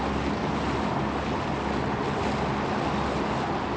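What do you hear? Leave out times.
Steady wind rushing over the camcorder microphone and water washing past the hull of a sailboat under way.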